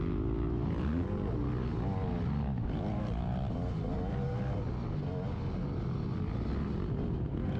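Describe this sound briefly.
Motocross bike engine heard from on board, revving hard and repeatedly rising and falling in pitch as the rider accelerates, shifts and rolls off the throttle around the track.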